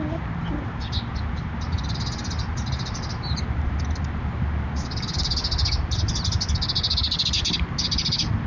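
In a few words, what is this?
bird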